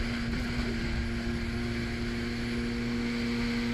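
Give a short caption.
Yamaha GP800R jet ski's two-stroke engine running steadily at speed on the water.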